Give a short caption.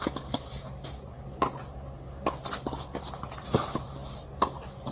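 Tennis rally on a clay court: a string of sharp racket hits and ball bounces, with shoes scuffing and sliding on the clay. A steady low hum runs underneath.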